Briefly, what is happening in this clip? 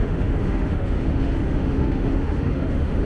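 Long metro-station escalator running: a steady low rumble with a faint humming tone over it.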